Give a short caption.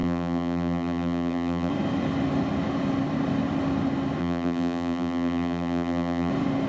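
Diesel engine of a 2007 Peterbilt 340 crane truck running steadily with a strong even hum while the crane boom is being raised.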